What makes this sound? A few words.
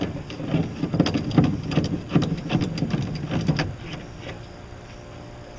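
pliers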